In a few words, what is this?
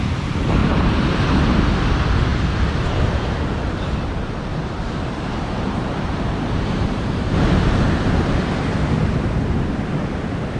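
ocean waves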